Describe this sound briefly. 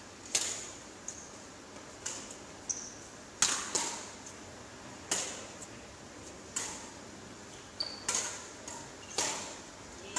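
Badminton rally.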